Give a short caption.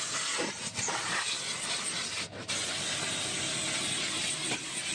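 Car-wash vacuum cleaner running steadily as its wide ribbed hose sucks dirt off a car's floor mat and carpet, with scattered sharp clicks as grit is picked up.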